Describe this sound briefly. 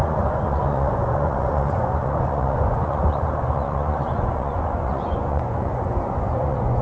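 Footsteps of someone walking over pavement and dirt, heard as faint ticks over a steady low rumble of outdoor noise.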